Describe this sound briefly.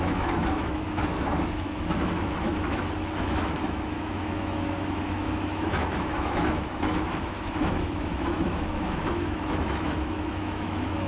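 JCB crawler excavator's diesel engine running steadily under load while digging.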